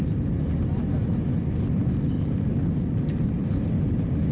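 Steady rumble of an Airbus A319's jet engines and rushing airflow, heard inside the passenger cabin as the airliner climbs after takeoff.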